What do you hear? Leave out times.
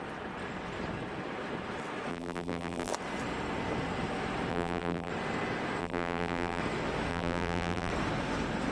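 Container freight train's wagons rolling past at speed, a continuous rumble and clatter of wheels on rail.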